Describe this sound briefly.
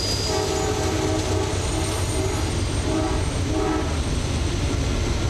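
Loaded coal hopper train rolling through a tight curve, its wheel flanges squealing in several steady high tones over a heavy low rumble.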